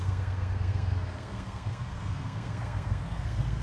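Diesel engine of a 2016 Hino 338 truck idling, heard inside the cab as a steady low hum that turns rougher and more uneven about one and a half seconds in.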